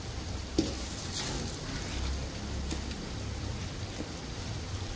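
A few short clicks of a utensil against a cooking pot as fried chicken is spooned into it in layers, over a steady faint hiss.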